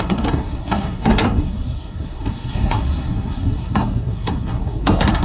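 Sheet-metal chimney roof flashing being shifted and pressed onto a ribbed metal roof: a series of irregular knocks and scrapes of metal on metal.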